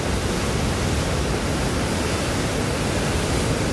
Soundscapes > Nature
Sea breaking on shore early evening Escarpa Madeira November 2024
Sea breaking on shore early evening Escarpa Madeira - recorded on iPhone SE
Beach, Evening, Madeira, Ocean, Waves